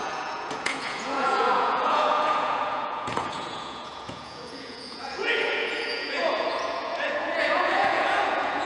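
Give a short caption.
Indoor futsal play in an echoing hall: ball kicks and bounces, shoe squeaks and shouting voices.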